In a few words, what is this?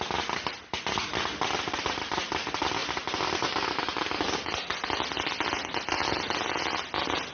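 firecrackers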